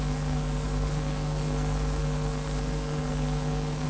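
Steady electrical hum, a stack of even tones over a background hiss, with no change or event.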